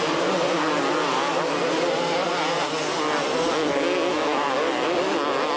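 Several two-stroke supercross motorcycles racing, their engines revving up and down together in a wavering, overlapping whine.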